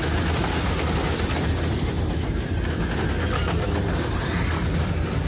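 Steady low electrical hum with a faint hiss, with no distinct events.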